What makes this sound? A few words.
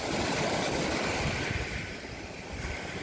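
ocean waves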